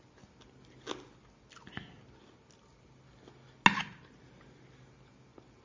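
Close-up chewing and crunching of crispy roast chicken, with a few crackly bites. Just before three and a half seconds in comes a single sharp clink of a metal spoon against a metal bowl, the loudest sound.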